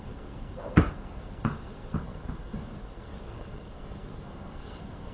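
Tennis ball hitting a hard terrazzo floor and bouncing about five times, each bounce softer and quicker than the last as it settles.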